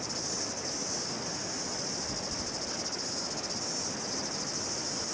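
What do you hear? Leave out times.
Steady high-pitched chorus of cicadas, over a rushing noise.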